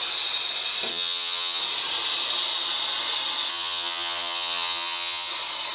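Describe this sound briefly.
Brazing torch flame burning with a loud, steady hiss as it heats the copper cap on a 7/8-inch refrigerant line at an evaporator coil, unsweating the joint.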